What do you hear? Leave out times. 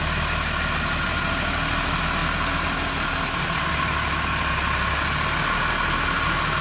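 A vehicle's engine running steadily at low revs while slowly towing a large wagon.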